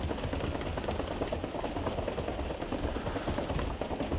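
Rapid bare-footed steps on a tatami judo mat, running on the spot at full speed, over a low steady hum.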